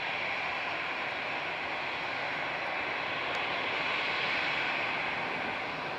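Twin turbofan engines of a Cessna 680A Citation Latitude business jet, a steady rushing jet noise as it moves fast along the runway, swelling slightly about three and a half to four and a half seconds in and easing a little near the end.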